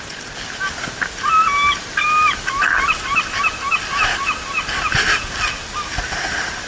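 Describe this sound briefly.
Geese honking.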